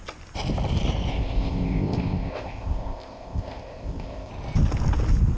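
Wind buffeting a helmet-mounted microphone along with mountain bike tyres rolling over dirt and gravel. It starts about half a second in, eases off in the middle and grows louder again about four and a half seconds in.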